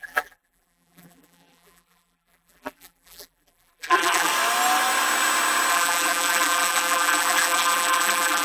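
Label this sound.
lathe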